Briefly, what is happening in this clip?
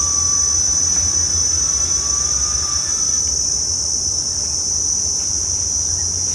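Steady, high-pitched chorus of insects, one continuous unbroken drone, over a low rumble.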